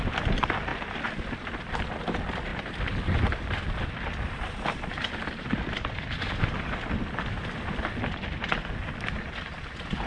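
Mountain bike descending a rough forest singletrack, heard from a helmet-mounted camera: tyres rolling over dirt and dry leaves and the bike rattling and clattering over roots and bumps, with wind rumbling on the microphone.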